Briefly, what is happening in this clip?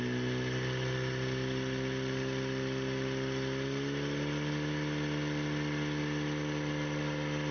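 Portable fire-sport pump engine revved up from low revs.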